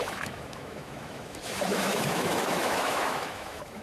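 Sea waves: a low wash of surf, with one wave swelling up about two seconds in and washing back out about a second and a half later.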